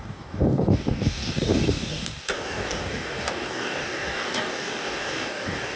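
Gas camp stove burner hissing steadily under a stainless steel pot. Gusts of wind buffet the microphone with low rumbling in the first two and a half seconds, and there are a few faint clicks.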